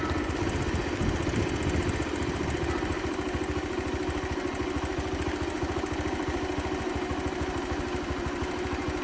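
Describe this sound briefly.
A motor vehicle's engine idling steadily, with an even, rapid pulse.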